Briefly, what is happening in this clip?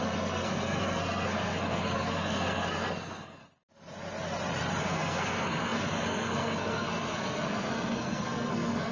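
Komatsu PC200 hydraulic excavator's diesel engine running steadily under load as it digs, with a few short knocks.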